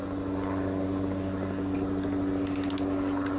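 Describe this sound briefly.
A motor runs steadily off-picture, a constant hum with several overtones that grows slightly louder.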